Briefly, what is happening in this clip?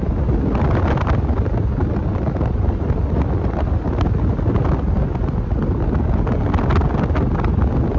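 A Hunter Dominion 44-inch ceiling fan running.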